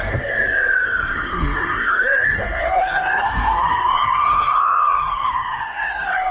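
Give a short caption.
Rural Fire Service fire truck's siren, heard from inside the cab over engine and road noise.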